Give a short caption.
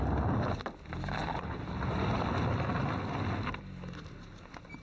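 Hyundai hatchback driving slowly on a loose gravel track: engine running with its note rising and falling, and tyres crunching over the gravel.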